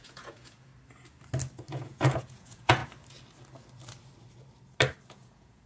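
Oracle cards being handled on a table: scattered taps and slides as cards are picked up and laid down, then a short, louder rustle of cards near the end.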